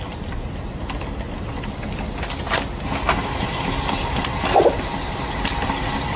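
Reel-to-reel tape recorder playing back: a faint tape hiss that thickens about two and a half seconds in, with scattered small clicks and a brief low sliding squeak about four and a half seconds in.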